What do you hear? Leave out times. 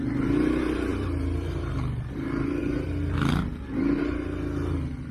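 Twin-cylinder adventure motorcycle engine being ridden along a dirt trail, heard close up from the bike itself.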